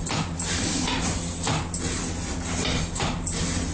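A steel knife blade making about six short, sharp cutting strokes at an irregular pace, as in a blade edge test.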